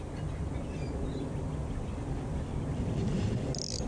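Steady low rumble of outdoor background noise, with a short high hiss near the end.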